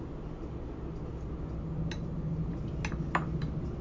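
A few light clicks of a metal spoon against a glass plate as chicken pieces are spooned out, the sharpest near the end, over a low steady hum.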